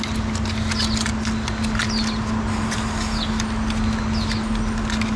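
Light scattered clicks and handling noises from a fishing lure and its plastic packaging being worked in the hands, over a steady low hum. Faint birds chirp a few times.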